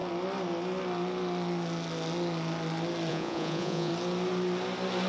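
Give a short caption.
Turbo-diesel pickup engine at full throttle, pulling a weight-transfer sled.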